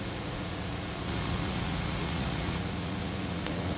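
Steady low hiss with a faint electrical hum and a thin high-pitched whine: background noise of an old broadcast recording, with no other clear sound.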